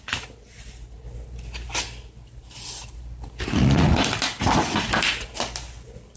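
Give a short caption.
Irregular rustling, crinkling and light knocking handling noises.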